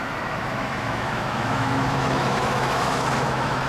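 A steady low hum under a rushing noise that swells to its loudest about halfway through and then eases off.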